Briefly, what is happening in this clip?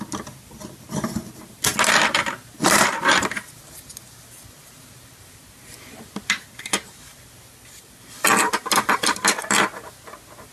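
Hard plastic Lego Bionicle parts clicking and clattering as they are handled.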